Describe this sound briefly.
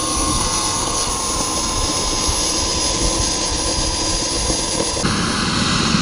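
RC model F-16 jet's engine running with a high, steady whine and rising in pitch as it is throttled up. Later the jet is airborne and its whine sweeps as it passes over, with a sudden jump in the sound where clips are joined.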